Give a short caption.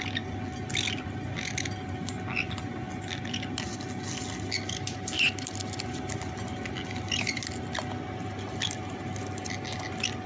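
A blue ring-necked parakeet's beak crunching popcorn and clicking against a stainless steel bowl: many small irregular crunches and metallic clinks.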